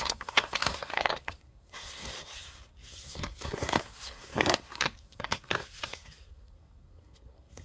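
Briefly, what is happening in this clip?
Paper rustling and crinkling with sharp little crackles as crinkly kraft paper is handled and folded, in two long stretches with a quieter spell of a few light taps in between.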